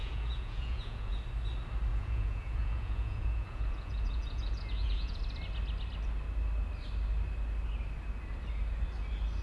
cologne, stadtgarten, unter zwei hainbuchen
unter zwei hainbuchen obere, mittlere wiese - stereofeldaufnahmen im juni 08 - nachmittags
project: klang raum garten/ sound in public spaces - in & outdoor nearfield recordings